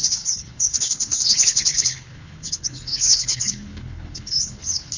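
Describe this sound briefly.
Scarlet-headed flowerpecker (cit kemade) calls.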